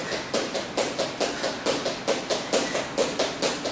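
Sneakers thudding lightly on a wooden floor in a quick, even rhythm, several steps a second, as a person bounces on the balls of the feet while throwing fast punches.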